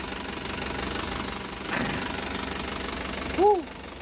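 Isuzu Elf NLR 55 BLX four-cylinder diesel engine idling steadily, heard close up in the open engine bay. The engine is warm, and the reviewer judges it sound, with no blow-by.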